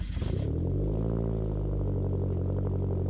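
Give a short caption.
The 2013 Hyundai Genesis Coupe 2.0T's turbocharged four-cylinder.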